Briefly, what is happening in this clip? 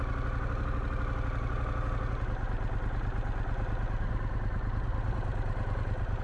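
Harley-Davidson Pan America Special's 1250 V-twin engine idling steadily while the motorcycle stands still.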